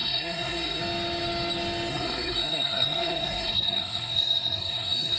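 Avid CNC router spindle running with a steady whine over the noise of a 1/8-inch downcut bit milling a pocket in a wooden board. The sound shifts abruptly about three and a half seconds in.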